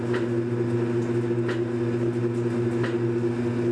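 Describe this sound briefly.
Kenmore Series 80 belt-driven top-load washing machine running its spin cycle.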